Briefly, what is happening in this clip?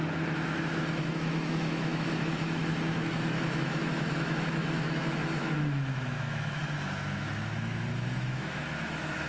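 A 4x4's engine working hard in mud.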